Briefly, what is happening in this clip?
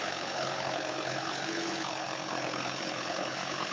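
Ryobi battery-powered jigsaw cutting through plywood along a curved line.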